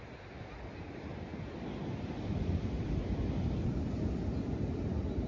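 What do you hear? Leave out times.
Ocean surf breaking on a sandy beach, with wind buffeting the microphone.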